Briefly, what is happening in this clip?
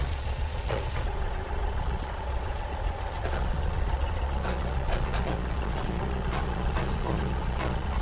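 Tractor engine running under load.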